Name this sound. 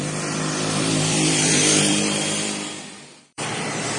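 train horn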